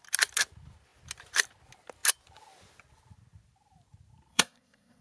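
Soft cracks of low-powered CCI Quiet .22 LR rounds fired one at a time from an AR-style .22 pistol, with sharp metallic clicks as the charging handle is worked by hand between shots. The rounds don't have enough oomph to cycle the action with the M&P 15-22 magazine adapter.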